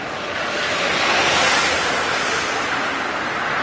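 A road vehicle passing close by, its tyre and engine noise a steady rush that swells to its loudest about one and a half seconds in.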